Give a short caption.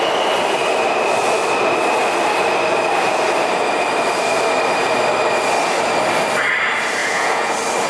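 WMATA Metrorail train of Breda 2000/3000-series cars pulling into an underground station.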